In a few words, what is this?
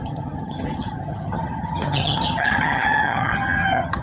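rooster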